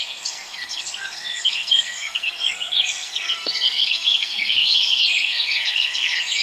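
Dense chorus of many songbirds chirping and singing together.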